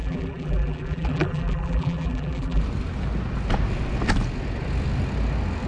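Steady rumble of wind on the camera microphone and tyre noise from a mountain bike rolling over asphalt, with two short knocks about four seconds in.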